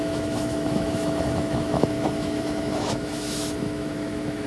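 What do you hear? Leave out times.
Optoma UHD65 DLP projector's spinning colour wheel giving a faint, steady hum of several held tones.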